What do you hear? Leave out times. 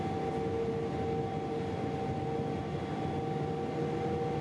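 Jet engine noise: a steady rumble with a high, steady whine on top.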